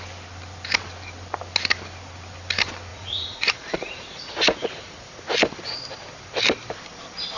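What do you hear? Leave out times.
Large fixed-blade knife chopping notches into a small wooden stick laid on a log.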